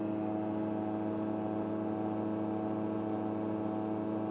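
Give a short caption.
CGS Hawk ultralight's engine and pusher propeller running at steady cruise power, heard from the cockpit as a constant drone holding one even pitch throughout.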